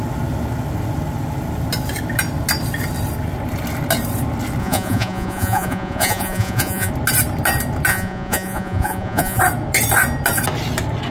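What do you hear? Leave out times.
A metal utensil clinking and scraping against a stainless-steel cooking pan holding rice in water.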